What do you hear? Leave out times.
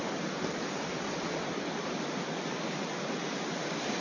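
Ocean surf washing in shallow water around the angler's legs, a steady rushing hiss.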